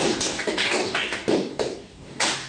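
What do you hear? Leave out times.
A small audience clapping.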